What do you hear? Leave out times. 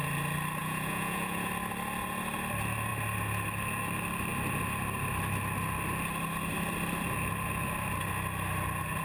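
Ducati motorcycle engine running under way, heard from a camera mounted on the bike, over a steady rush of wind and road noise.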